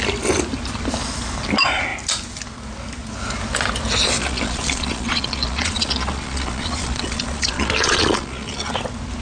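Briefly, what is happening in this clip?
Close-up eating sounds: chewing and crunchy bites of raw vegetables such as small green Thai eggplants, eaten with rice, with many short clicks and smacks.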